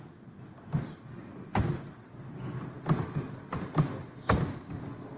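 Typing on a computer keyboard: irregular keystroke clicks, a couple each second, some struck harder than others.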